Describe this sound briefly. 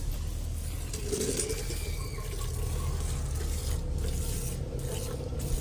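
Buffalo being milked by hand.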